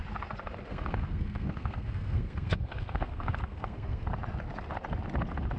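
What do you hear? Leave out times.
Wind rushing over a GoPro's microphone on a fast mountain-bike descent, with the tyres rolling over a rocky dirt trail and frequent sharp knocks and rattles from the bike over bumps.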